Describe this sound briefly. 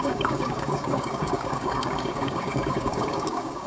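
Scuba diver breathing through a regulator underwater: a short high hiss on each inhale.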